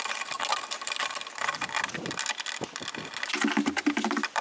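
Screwdriver driving the mounting screws of a duplex wall outlet into a blue plastic electrical box, with quick clicks, scrapes and rattles of the outlet's metal strap against the box. A brief steady-pitched tone comes near the end.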